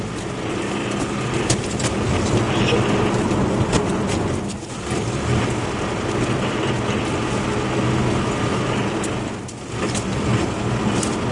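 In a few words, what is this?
car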